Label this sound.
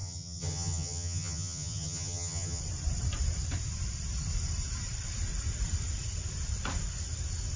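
insects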